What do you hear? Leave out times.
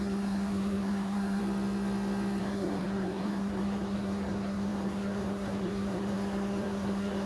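WoodMaster 25-inch molder/planer running with its dust collector, planing a wide oak slab: a loud, steady motor drone with the hiss of the cutterhead taking wood.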